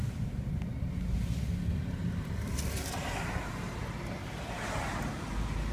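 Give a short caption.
Inside a Long Island Rail Road commuter train car: steady low rumble of the train running.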